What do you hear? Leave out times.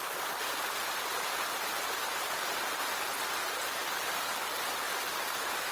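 Shallow stream pouring over a low ledge of stones: a steady rushing of water.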